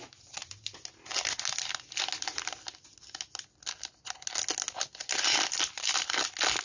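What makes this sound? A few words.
card pack wrapper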